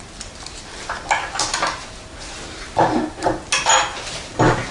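Irregular knocks and light metallic clinks of tools and small hardware being handled on a worktable. They start about a second in and are loudest near three seconds in and near the end.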